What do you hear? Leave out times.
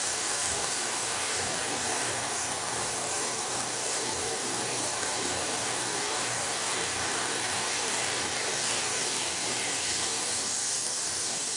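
Kern 400-watt CO2 laser cutter cutting brass sheet: a loud, steady hiss of assist gas jetting from the cutting head, over a low machine hum.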